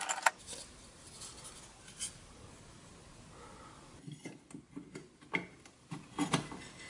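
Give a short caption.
Vintage Tonka cement mixer truck's pressed-steel body being taken apart with a screwdriver and pliers: scattered metal clicks and clinks as tabs are pried and bent.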